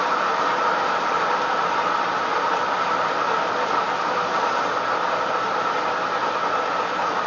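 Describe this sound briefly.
A motor-driven 1.5 kg rotor spinning down from about 900 RPM after its power is reduced. Its steady mechanical whirr grows gradually quieter as it coasts.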